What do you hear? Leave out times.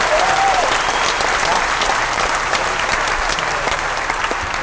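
Audience applauding.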